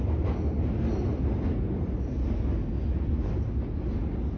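London Underground train running, heard from inside the carriage: a loud, steady rumble of wheels on the track with a few brief faint high squeals. It cuts off suddenly near the end.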